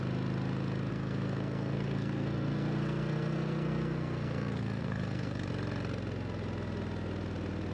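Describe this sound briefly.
Harley-Davidson CVO Road Glide ST's Milwaukee-Eight 121 V-twin running through a Screaming Eagle exhaust under way, the revs climbing and dropping several times as the throttle opens and closes.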